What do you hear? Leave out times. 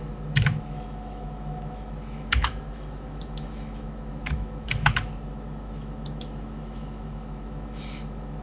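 Computer keyboard keys and mouse buttons clicked in scattered single taps and small clusters, as shortcut keys are pressed, over a steady low hum.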